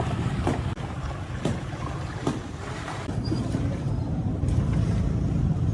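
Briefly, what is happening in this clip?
A long metal ladle stirring crushed ice in a large steel pot.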